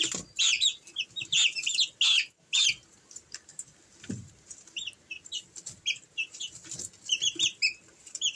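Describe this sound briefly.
A brood of month-old Easter Egger chicks peeping in a constant run of short, high chirps. A few brief bursts of wing flapping stand out.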